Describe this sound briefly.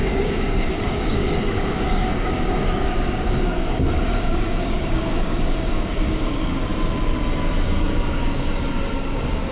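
Ride noise inside a New York City R179 subway car at speed: wheels on rail and motor hum, with a few sharp clicks over rail joints.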